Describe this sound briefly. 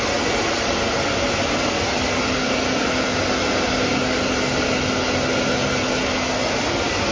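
Handheld hair dryer running steadily, blowing a constant rush of air, with a faint hum that comes and goes.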